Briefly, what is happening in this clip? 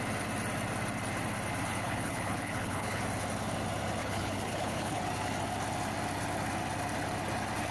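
Mini combine harvester running steadily as it cuts and threshes ripe rice: a loud, constant engine drone mixed with the clatter of its cutter and threshing drum.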